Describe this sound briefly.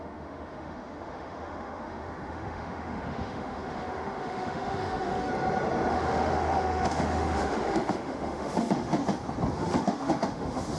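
Class 43 HST diesel power car approaching and passing close by, its engine's steady low drone growing louder.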